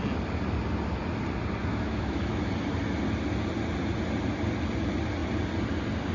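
Steady low mechanical hum, as from a motor running at a constant speed, with no separate events standing out.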